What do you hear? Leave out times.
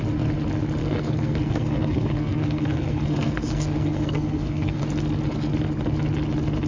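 Tteokbokki in red chili sauce bubbling as it simmers in a frying pan, with a steady low hum underneath.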